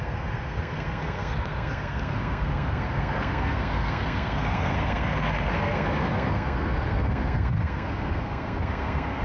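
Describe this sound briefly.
Road traffic passing along a street: a steady rush of vehicle noise that swells and fades as each one goes by, with a few short knocks.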